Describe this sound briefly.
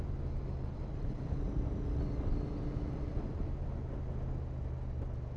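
Royal Enfield Interceptor 650's parallel-twin engine running at a cruising pace, its note rising and falling a little with the throttle, under wind noise on the microphone.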